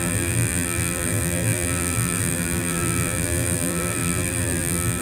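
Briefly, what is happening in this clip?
Steady hum and hiss of a TIG (GTAW) welding arc on stainless steel pipe, with ER308L filler, running without a break.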